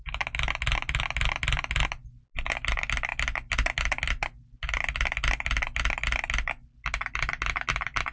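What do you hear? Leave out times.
Typing on a Sugar65 mechanical keyboard fitted with Outemu Lanny linear POM switches and Domikey Hush keycaps.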